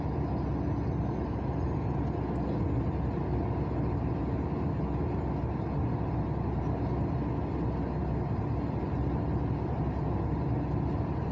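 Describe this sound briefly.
Steady road noise of a car driving on a concrete highway: tyre rumble and engine hum at an even level, with no change in speed.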